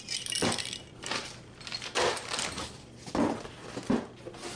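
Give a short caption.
Clear plastic bag crinkling as it is handled and laid on a table, and two metal spray-paint cans set down on the tabletop, giving a run of sharp knocks and clinks.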